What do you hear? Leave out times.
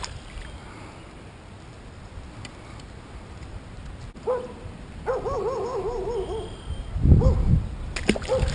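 Wind rumbling on the microphone, with birds chirping now and then.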